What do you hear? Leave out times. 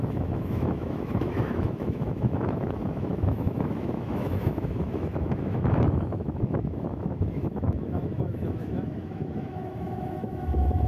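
Mumbai EMU local train running at speed, heard from its open doorway: a steady rush of wheel and running noise with rapid clatter over rail joints.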